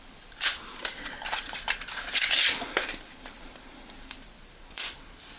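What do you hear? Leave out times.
Plastic cosmetic packaging being handled, a lip cream tube opened for swatching.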